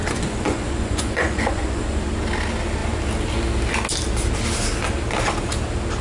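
Small scissors snipping cardstock, a few short, sharp cuts spread out as the corners of a scored paper piece are trimmed off, with light paper handling between them over a faint low hum.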